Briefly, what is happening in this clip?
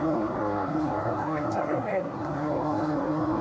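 Boat engine running at a steady speed under way: a loud, even, unchanging drone.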